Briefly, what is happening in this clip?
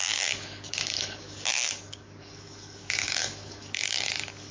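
Stuck plastic cap of a brow-glue tube being twisted and forced open by hand.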